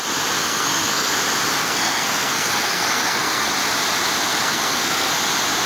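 Waterfall in flood after heavy rain: a strong, fast torrent of white water gushing out of a stone arch and over rocks, a steady, loud rush.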